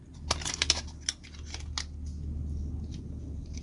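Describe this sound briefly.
Scattered light clicks and crinkles of sublimation paper and tape being handled and peeled off a freshly pressed round compact-mirror insert.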